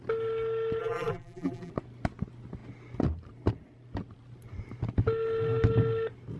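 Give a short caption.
Ringback tone from a mobile phone on speakerphone while an outgoing call rings.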